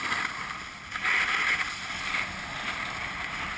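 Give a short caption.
Snowboard sliding down a groomed slope, heard through a helmet-mounted camera: a continuous scraping hiss of the board on snow mixed with wind on the microphone, swelling louder several times.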